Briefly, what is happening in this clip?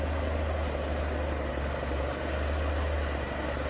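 Heavy diesel engine of earthmoving machinery running steadily with a deep rumble.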